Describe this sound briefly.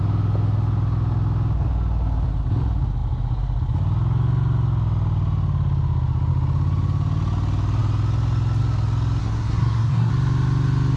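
Capello SP78 moped engine running, its pitch rising and falling several times as the throttle is opened and closed.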